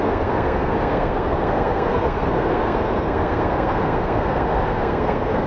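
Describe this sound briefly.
Steady road and wind noise of a vehicle driving at highway speed, an even rushing sound with no engine note standing out and no change in level.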